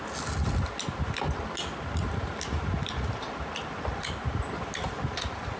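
Close-up eating sounds: chewing with irregular sharp mouth clicks and smacks, one or two a second.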